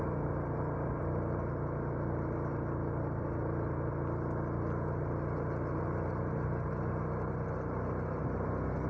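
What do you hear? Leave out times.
Honda Revo 110's single-cylinder four-stroke engine running steadily while riding, with an even rush of road and wind noise over it.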